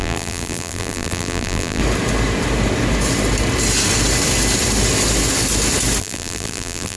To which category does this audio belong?
Sound effects > Objects / House appliances